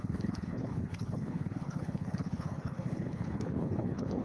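Small motorcycle engine running steadily while being ridden over a dirt track, its fast, even firing pulses getting a little louder about half a second in.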